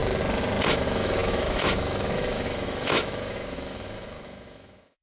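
Five sharp clicks at uneven spacing over a steady hiss, like the pops and surface noise of an old recording, fading out about four seconds in.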